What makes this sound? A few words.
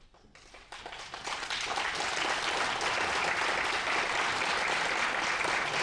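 applause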